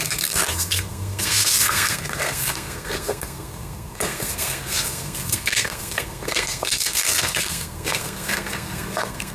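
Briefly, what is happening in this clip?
Paper handling at a craft table: sticker sheets and a paper notebook rustling and crinkling, stickers peeled off their backing and pressed onto the page. Irregular short crackles and taps.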